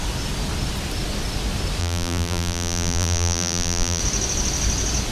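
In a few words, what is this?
insect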